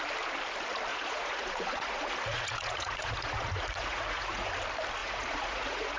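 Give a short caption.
Steady rush of flowing stream water.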